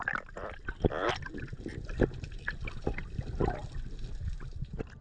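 Water rushing and bubbling around an underwater camera as a diver goes under, with many irregular knocks and clicks.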